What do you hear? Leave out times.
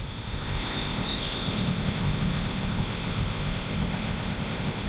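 Heavy diesel engine of a tracked excavator running steadily.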